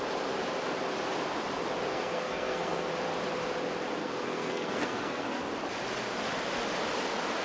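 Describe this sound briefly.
Rough surf and breaking swells rushing in an inlet, a steady wash of water noise.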